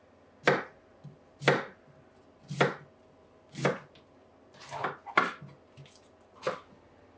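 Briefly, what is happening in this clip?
Kitchen knife chopping onion, green pepper and sausages on a wooden cutting board.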